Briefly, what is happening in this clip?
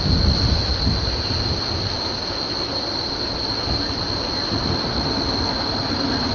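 Steady high-pitched chorus of insects chirring.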